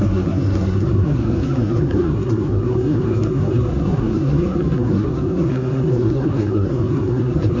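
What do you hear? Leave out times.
Rally car's engine running at steady revs, with tyre and road noise from a dirt road, heard from inside the cabin.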